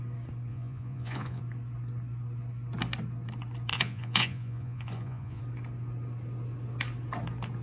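Light clicks and taps of glass spice jars with plastic lids knocking together as they are handled in a wicker basket: scattered single clicks, bunched about two and a half to four and a half seconds in. A steady low hum runs underneath.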